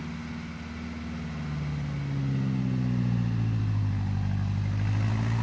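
Off-road 4x4's engine working hard in deep mud. The revs climb about one and a half seconds in and stay high, then ease slightly near the end.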